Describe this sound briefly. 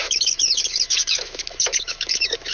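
Sped-up audio during a fast-forward.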